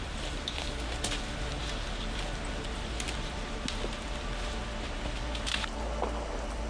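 Dry leaves rustling and twigs crackling under boots and gear, with scattered small snaps and a louder snap about five and a half seconds in, over a steady low rumble of wind on the microphone.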